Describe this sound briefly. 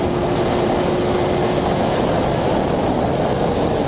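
Motorcycle engine at speed on track, heard from an onboard camera under heavy wind rush. The engine note climbs slowly in each gear and drops in pitch at the gear changes.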